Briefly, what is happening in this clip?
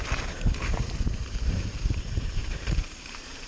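Mountain bike rolling fast down a gravel road: tyres crunching and rattling over loose stones, with a low wind rumble on the microphone.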